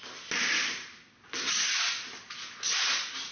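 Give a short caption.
Manual bead breaker being levered down on a cold Honda Gold Wing rear tire.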